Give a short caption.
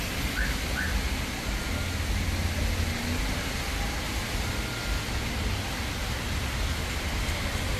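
Road traffic on a wet road in the rain.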